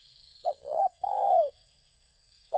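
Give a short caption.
Spotted dove cooing.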